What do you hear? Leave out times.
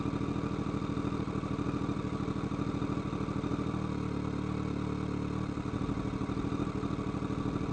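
BMW K1200R's inline-four engine and exhaust running at steady revs under way, the engine note holding an even pitch.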